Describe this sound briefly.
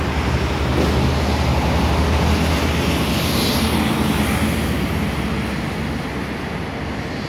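Steady low rumble of an Airbus A320's jet engines on final approach, heard from the ground and mixed with road traffic noise.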